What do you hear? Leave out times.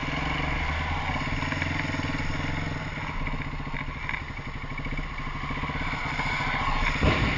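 Single-cylinder four-stroke engine of a BM Motard 200 supermoto running, its revs rising and falling.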